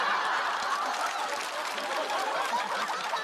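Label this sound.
audience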